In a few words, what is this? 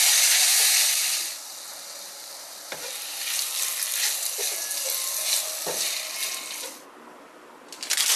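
hiss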